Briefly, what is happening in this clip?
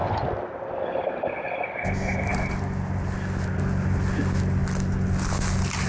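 Hands rustling and crunching through dry pine needles and brush to pick porcini mushrooms.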